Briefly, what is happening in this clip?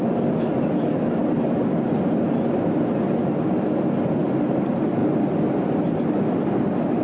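Steady cabin noise of a Boeing 737-300 in flight: its CFM56-3 jet engines and the rush of air over the fuselage, heard from inside the cabin, with a low hum running through it.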